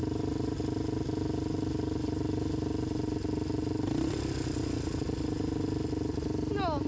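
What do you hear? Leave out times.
Quad (ATV) engines running.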